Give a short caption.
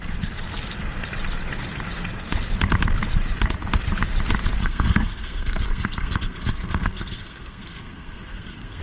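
Mountain bike running fast downhill on a dry dirt trail, heard close up from a rider-mounted camera: continuous tyre and wind noise with frequent sharp knocks and rattles as the bike hits bumps.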